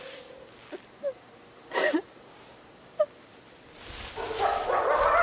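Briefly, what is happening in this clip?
A few short yelps and breathy cries.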